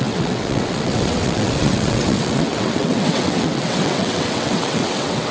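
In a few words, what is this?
wind and waves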